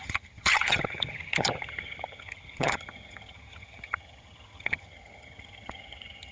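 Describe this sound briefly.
Water sloshing and gurgling around a camera held just under the surface, muffled, broken by irregular sharp splashes and knocks.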